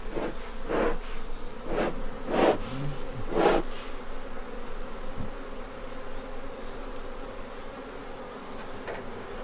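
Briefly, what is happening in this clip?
Honeybees buzzing around an open hive as frames are worked, over a steady high-pitched insect trill.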